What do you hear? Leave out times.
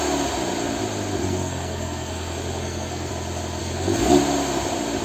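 BMW 116i's N13 1.6-litre turbocharged four-cylinder, with its exhaust resonator deleted, cold-started.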